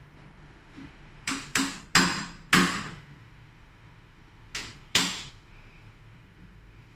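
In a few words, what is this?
knocking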